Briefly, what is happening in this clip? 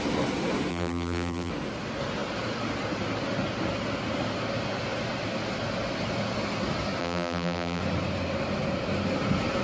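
Lionel O gauge model steam locomotives running on three-rail track, a steady rolling noise of wheels on the rails and the motor.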